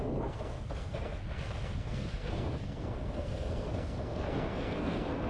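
Wind buffeting an action camera's microphone: a loud, steady rushing noise with a heavy low rumble.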